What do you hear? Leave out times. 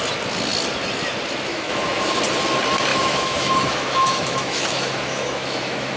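Heavy construction machinery running on a building site.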